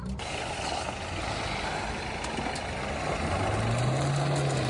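Isuzu V-Cross pickup's diesel engine running over steady road and tyre noise; near the end the engine note climbs and then falls back.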